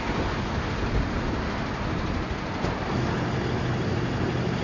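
Street traffic with a vehicle engine running: a steady low hum under even road noise.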